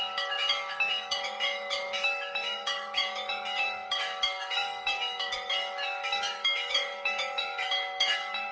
Laxman Jhula, Rishikesh, Uttarakhand, Inde - Rishikesh - Trayambakeshwar, Om Shiv Pooja bhandar
Rishikesh
Trayambakeshwar, Om Shiv Pooja bhandar
Ambiance